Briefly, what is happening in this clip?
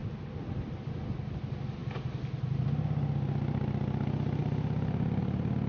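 Harley-Davidson V-twin motorcycle engine running under way, with wind rushing over the microphone.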